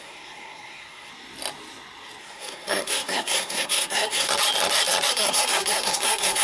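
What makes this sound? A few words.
hand saw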